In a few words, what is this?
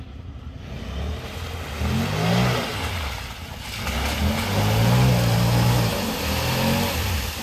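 side-by-side UTV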